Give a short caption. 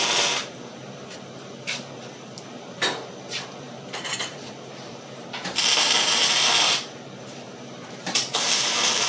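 Arc welding on steel, laid down as three short tack welds.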